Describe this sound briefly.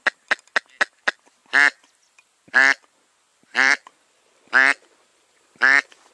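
Duck quacking: a fast chattering run of short notes.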